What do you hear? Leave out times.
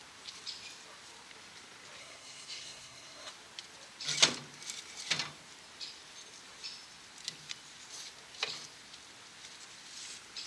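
Scattered light clicks and knocks of hands and tools working on a small air-cooled diesel engine that is not running.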